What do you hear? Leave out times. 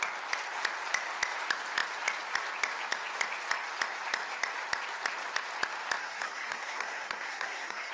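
Audience applause.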